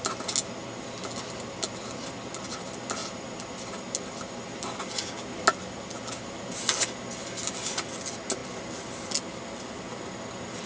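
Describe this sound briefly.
Scattered small clicks and taps from metal tweezers picking up and handling a tiny surface-mount resistor for placement, over a steady low hum.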